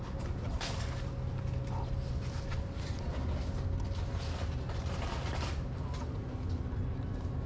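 A steady low motor hum, like an idling engine, with a few soft clicks and smacks of a kitten eating wet cat food from a paper plate.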